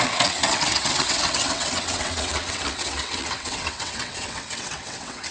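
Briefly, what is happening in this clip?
Lego train carriage on Bricktracks wheels running in miniature steel ball bearings, rolling down a ramp and along plastic Lego track with a fast, even rattle of wheels on rail.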